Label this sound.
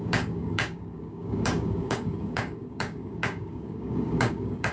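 hammer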